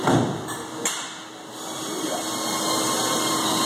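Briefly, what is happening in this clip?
Irregular knocks and clunks as a fibreglass boat deck is worked onto its hull, over a steady hiss of factory noise.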